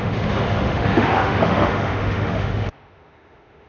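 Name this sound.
sea waves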